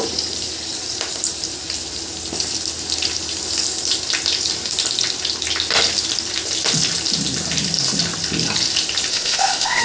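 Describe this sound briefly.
Whole spices, dried red chillies, green chillies and garlic sizzling and crackling in hot oil in a metal wok, a steady hiss with many small pops.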